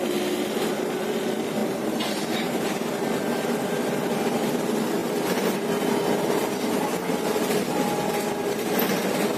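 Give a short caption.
Ride noise inside a moving Irisbus Agora L GNV articulated bus: its Renault MGDR natural-gas engine and ZF automatic gearbox running with a steady whine that drifts slightly up and down in pitch, over a continuous rumble. Scattered short rattles and creaks come from the bodywork and the articulation joint.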